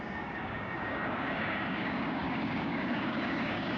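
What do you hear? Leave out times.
Airbus A320-214 airliner on landing approach.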